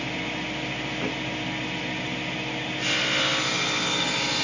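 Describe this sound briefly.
Cabinet table saw running and ripping a long panel fed across the blade.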